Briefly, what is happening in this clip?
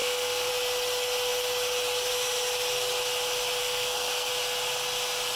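Router motor on a hobby CNC router running steadily at speed with a constant whine as the machine carries out its program.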